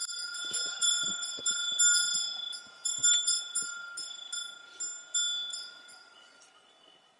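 Small metal chimes ringing in a light, irregular patter of strikes at a few fixed pitches, with a few soft low knocks among them, thinning out and dying away about six and a half seconds in.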